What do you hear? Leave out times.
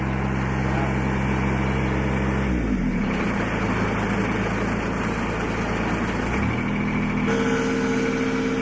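Kubota D722 three-cylinder water-cooled diesel on a riding mower, just cold-started after six months idle, running steadily.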